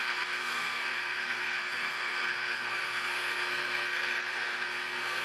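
Car polisher running steadily at about 1500–2000 RPM, its wool pad buffing rubbing compound into black paint to cut out the haze left by wet sanding. A constant motor whine over the rushing rub of the pad on the paint.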